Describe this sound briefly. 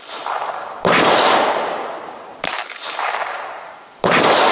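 High Standard Sport King .22 LR semi-automatic pistol with its 6-inch barrel, fired shot after shot.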